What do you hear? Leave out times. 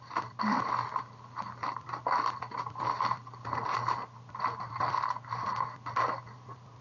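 Scattered clicks, knocks and scrapes of objects being handled, over a steady low hum.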